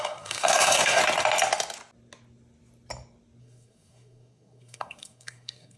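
Frozen meatballs tipped from a plastic bag, clattering hard into a bundt pan in two bursts, the second lasting about a second; a few faint clicks follow.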